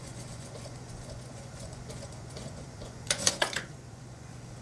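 Industrial sewing machine running over a steady low hum, stitching in quick faint ticks early on. About three seconds in comes a short cluster of sharp clicks and rustling as the fabric is handled at the machine.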